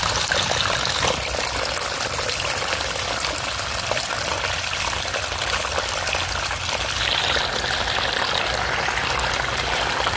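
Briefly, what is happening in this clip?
Shallow rainwater runoff running and trickling through grass and weeds over muddy ground.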